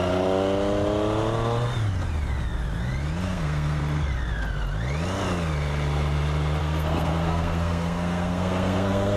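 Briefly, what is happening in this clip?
Triumph Street Triple's three-cylinder engine revving up and dropping back again and again as the bike is ridden and shifted, with quick sharp dips and rises in pitch at several gear changes.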